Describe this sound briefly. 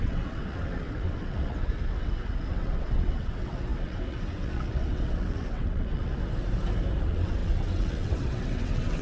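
City street traffic noise, a steady low rumble of passing vehicles.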